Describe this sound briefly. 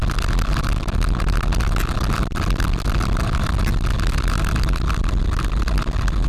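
Honda XRV750 Africa Twin's V-twin engine running under way, mixed with constant loud wind rumble on the microphone.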